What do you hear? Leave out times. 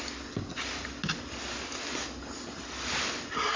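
Someone eating from a metal frying pan: sharp taps and clinks of chopsticks and fork against the pan, with soft chewing.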